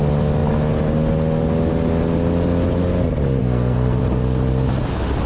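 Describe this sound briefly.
2023 Volkswagen Golf GTI's turbocharged 2.0-litre four-cylinder pulling under acceleration.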